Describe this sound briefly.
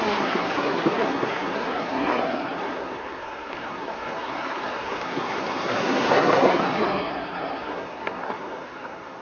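Sea waves washing onto the shore in slow surges.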